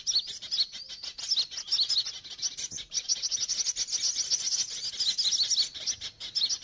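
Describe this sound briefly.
Fast, high-pitched twittering and chirping of sunbirds, a lure call meant to draw sunbirds in, in dense runs broken by short pauses.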